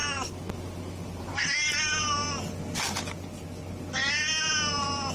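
Siamese cat meowing over and over in long, drawn-out calls: one trails off just after the start, then two more of about a second each follow, with a short click between them.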